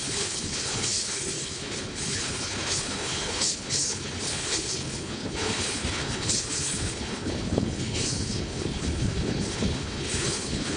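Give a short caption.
Coal train's freight cars rolling past: a continuous rumble of steel wheels on rail, with repeated clicking as wheels cross rail joints and a high wheel squeal that comes and goes.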